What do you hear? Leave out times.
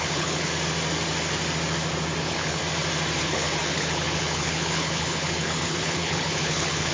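Sawmill machinery running steadily, a constant engine hum with a wash of mechanical noise that neither starts nor stops.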